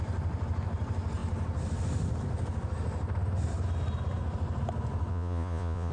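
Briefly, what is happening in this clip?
Riding on a Yamaha NMAX scooter: a steady, heavy rush of wind over the rider's microphone with the engine running underneath.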